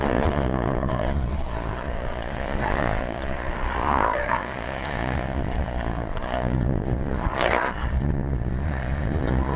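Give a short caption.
Longboard on Rayne 65 mm urethane wheels rolling fast down asphalt: a steady loud rumble mixed with wind buffeting the action camera's microphone.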